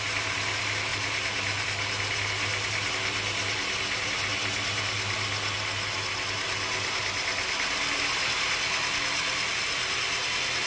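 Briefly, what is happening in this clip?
Band sawmill running steadily while its blade saws a mahogany log lengthwise: a constant mechanical drone with a low hum under a hissing cutting noise, even in loudness throughout.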